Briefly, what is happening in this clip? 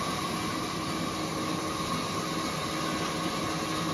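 Large sawmill band saw running steadily, its blade cutting lengthwise through a mango log fed on a wheeled carriage. The noise is even and unbroken, with a held tone over it.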